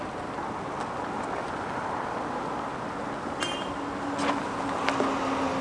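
Steady sizzle of battered food deep-frying in hot oil. About three seconds in come a few sharp clicks of utensils.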